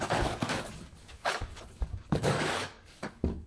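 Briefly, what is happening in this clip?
Steel notched trowel scraping mortar across a plywood subfloor, spreading it and combing it into ridges.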